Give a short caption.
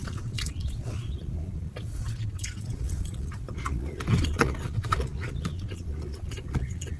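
Close-up chewing of crispy-breaded fried chicken wings.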